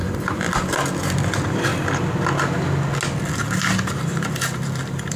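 Cardboard backing card and plastic blister of a die-cast toy car package being torn and peeled open by hand: irregular tearing and crinkling with a few sharp snaps, the loudest just after half a second in.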